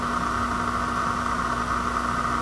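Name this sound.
pastry handling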